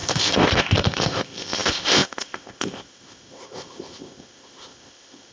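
Scratchy rustling noise in quick bursts for about two seconds, then a single sharp click a little after two and a half seconds in.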